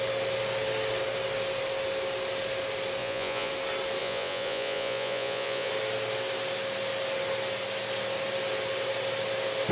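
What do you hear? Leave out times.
Festool RG 130 E renovation grinder with a diamond cup wheel, with its dust extractor drawing through the hose, running steadily with a high whine as it grinds down levelling compound on a cement screed floor.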